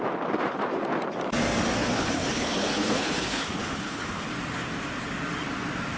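Steady outdoor background rumble of traffic and wind. The sound changes abruptly about a second in, turning fuller and lower.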